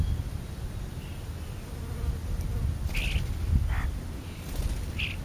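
Low, wavering buzzing rumble close to the microphone, with three short, high bird chirps: about halfway through, a second later, and near the end.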